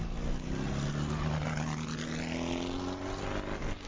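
Formula 1600 open-wheel race car engine running as the car pulls away, its pitch climbing as it accelerates.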